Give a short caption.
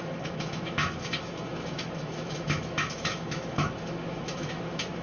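Microwave oven running with a steady hum while salmon roe (ikura) inside bursts in sharp, irregular pops, about fifteen of them over the first two-thirds.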